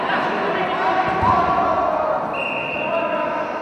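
Overlapping voices calling out in a large, echoing sports hall, with a low thud about one and a half seconds in and a brief steady high tone a little after the middle.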